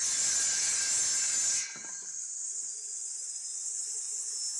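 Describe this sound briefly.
An angle grinder converted into a bench-mounted bamboo cut-off saw, its disc spinning with a steady high whine.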